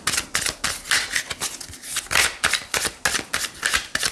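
A deck of tarot cards being shuffled by hand: an irregular run of quick card snaps and flicks as the cards are riffled and pushed against one another.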